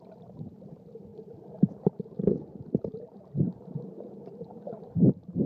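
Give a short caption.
Underwater water movement heard through a sealed waterproof phone case: a muffled, low rumble broken by many irregular thumps and gurgling surges.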